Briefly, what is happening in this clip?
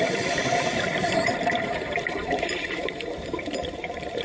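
Underwater sound of scuba divers breathing through their regulators.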